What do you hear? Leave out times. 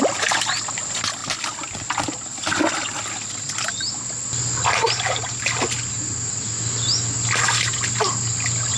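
Hands splashing and sloshing in shallow muddy water, groping among submerged tree roots, in irregular bursts of splashes. A steady high-pitched whine runs underneath.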